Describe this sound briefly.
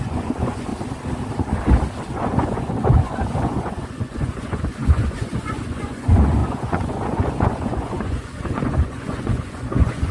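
Speedboat under way: wind buffeting the microphone over the steady noise of the engine and water, with irregular low thumps as the boat runs over the waves.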